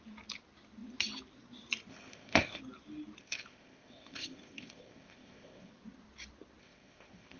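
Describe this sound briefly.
Close-miked chewing of a mouthful of noodles, with scattered wet mouth clicks and smacks.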